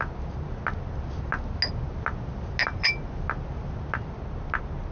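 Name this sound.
footsteps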